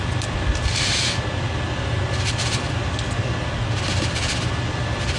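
Sodium hydroxide (lye) flakes poured from a bottle onto frozen goat's milk, in three short hissing pours with a few light clicks, over a steady low hum.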